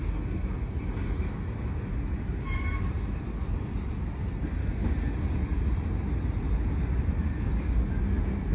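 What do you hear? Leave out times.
Freight train cars rolling past close by: a steady noise of steel wheels running on the rails.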